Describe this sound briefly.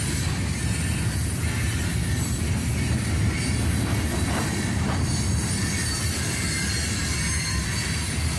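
Kansas City Southern freight train's gondola cars rolling past: a loud, steady rumble of steel wheels on the rails.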